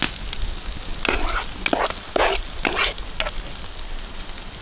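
Metal spoon scraping and clinking against a small metal camping pot while scooping macaroni and cheese out of it, about six sharp scrapes and knocks in the first three and a half seconds over a faint steady hiss.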